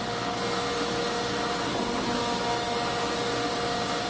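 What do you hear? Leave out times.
Landis 24-inch by 72-inch plain cylindrical grinder running with no work between centres: a steady mechanical hum and whine from its motors and spindles.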